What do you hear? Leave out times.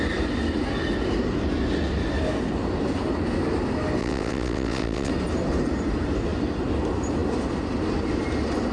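Amtrak Auto Train's enclosed bi-level autorack cars rolling past at speed: a steady rumble and clatter of steel wheels on rail.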